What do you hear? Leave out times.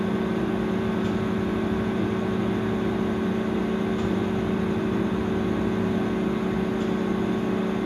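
Steady electrical hum with a low drone and a few faint higher tones, unchanging throughout.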